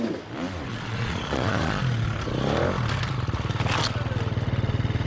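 Enduro dirt bike engine working on a steep rocky climb, with scraping and one sharp clatter about four seconds in as the bike goes down. After that the engine runs on steadily at low revs.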